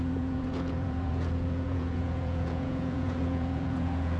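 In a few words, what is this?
engine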